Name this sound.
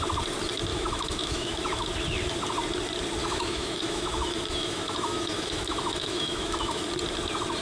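bird splashing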